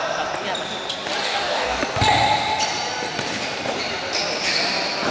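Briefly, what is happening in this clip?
Indoor futsal game in a reverberant sports hall.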